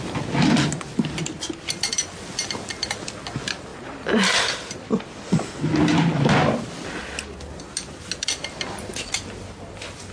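Light clicks and rustling of a stethoscope and clothing being handled during a bedside chest examination, with three louder soft rustles about a second in, around four and a half seconds in and around six and a half seconds in.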